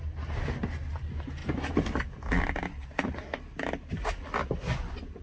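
Rustling and handling noise with irregular light clicks and knocks from a handheld camera being carried into a boat cabin, over a steady low hum.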